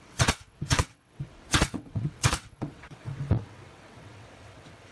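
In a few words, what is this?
nail gun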